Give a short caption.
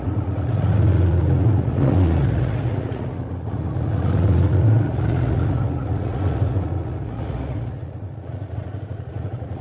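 Ducati Monster 620 i.e.'s air-cooled L-twin engine and exhaust running under way, the revs rising and falling several times as the motorcycle accelerates and slows through traffic.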